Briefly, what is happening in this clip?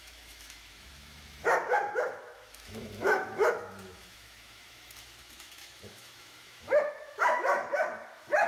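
A German Shepherd barks repeatedly at a robot vacuum, in quick volleys of sharp barks.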